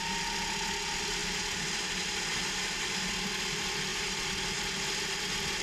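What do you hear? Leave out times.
Racing kart engine running hard, heard from the kart itself.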